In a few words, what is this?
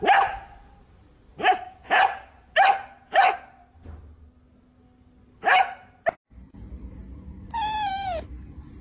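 dog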